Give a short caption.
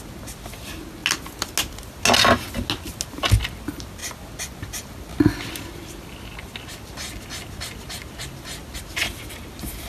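Ohuhu brush marker nib rubbing faintly on small pieces of card as they are coloured.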